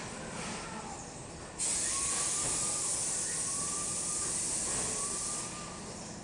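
Haunted-house dark ride's scare effects over the steady rumble of the ride car: a sudden loud hiss begins about one and a half seconds in and lasts about four seconds, and a loud voice-like shriek breaks out near the end.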